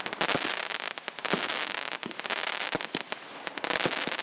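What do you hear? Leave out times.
Aerial fireworks display: a few separate sharp bangs.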